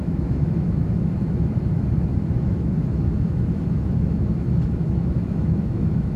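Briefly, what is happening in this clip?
Steady cabin noise of a jet airliner on its landing approach, heard from a window seat beside the engine.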